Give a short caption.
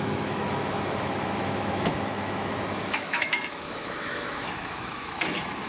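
Combine harvester running steadily, with a few sharp metallic clicks and knocks.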